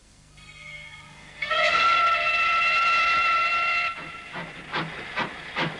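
Steam locomotive whistle blowing a steady multi-note chord: it comes in faintly, sounds loud for about two seconds, then cuts off. The locomotive's exhaust then starts chuffing at roughly two to three beats a second.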